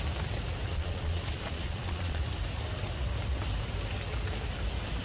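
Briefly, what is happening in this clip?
Steady high-pitched drone of forest insects over a low, even rumble.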